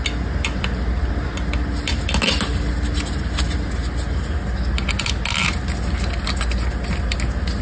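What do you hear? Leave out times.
Small steel bolts clinking as they are picked up and set by hand into a transmission valve body.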